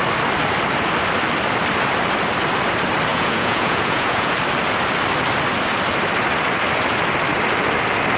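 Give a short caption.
MAN B&W auxiliary diesel generator engine running, heard as a loud, steady engine-room din.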